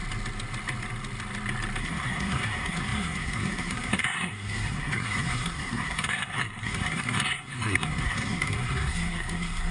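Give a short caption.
Onboard engine of a small winged dirt-track race car running steadily at low speed, rolling in line with other cars whose engines are also running. Its sound dips briefly a few times.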